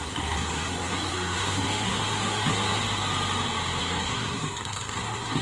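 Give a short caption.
Case 580K backhoe loader's diesel engine running and revving up and down repeatedly as the machine moves and pushes soil with its front bucket. Sharp metallic clanks come a few times.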